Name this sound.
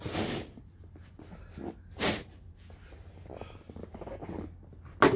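snow shovel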